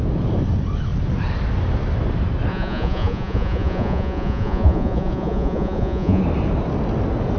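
Strong wind buffeting the microphone, with rough sea surging and breaking against the rocks beneath it.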